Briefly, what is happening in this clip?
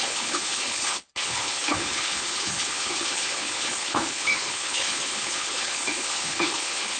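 Sliced yellow onions sizzling steadily in olive oil in a stainless steel pan, stirred with a wooden spatula that clicks and scrapes against the pan now and then. The onions are being sautéed until they turn translucent.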